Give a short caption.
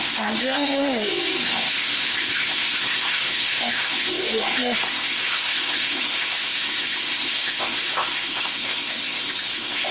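Pieces of fish frying in hot oil in a wok, a steady sizzle throughout.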